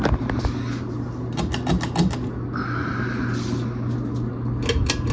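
Many ceiling fans running together on medium speed with a steady low hum, broken by bursts of sharp clicking.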